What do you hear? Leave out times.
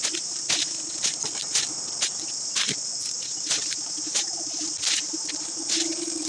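Steady high-pitched chorus of insects.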